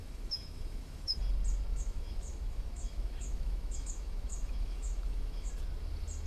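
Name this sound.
animal calls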